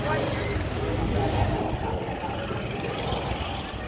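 Small engine of a motor tricycle running close by, growing weaker as it moves off, with street voices in the background.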